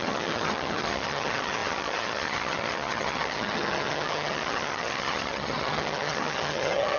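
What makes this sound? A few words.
ocean waves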